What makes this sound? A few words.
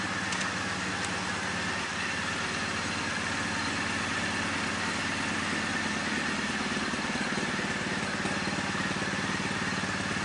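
motorcycle engine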